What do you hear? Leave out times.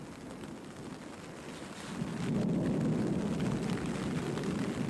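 Thunderstorm.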